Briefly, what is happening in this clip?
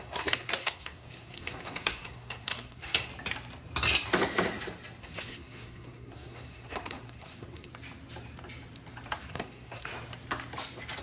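Irregular clattering, clinking and knocking of metal as a drum drain-cleaning machine and its cables are handled and set up, with the machine not yet running, over a steady low hum.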